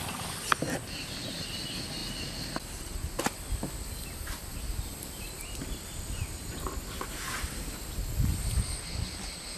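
Outdoor ambience of insects keeping up a steady high-pitched drone, with scattered light clicks and rustles. A low rumble comes in near the end.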